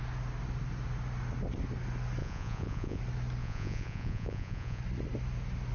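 A steady low engine hum that does not change, with soft, irregular thuds of footsteps on asphalt and light wind on the microphone.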